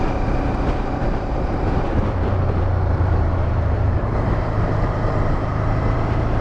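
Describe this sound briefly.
Honda Transalp motorcycle riding at a steady pace: engine hum under a thick bed of wind and road noise.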